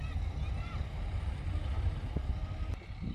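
Low, uneven rumble of heavy diesel machinery at an earthworks, the dump truck running while its bed is raised to tip its load.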